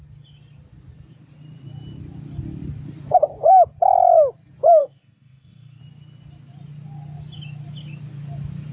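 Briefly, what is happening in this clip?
Spotted dove cooing.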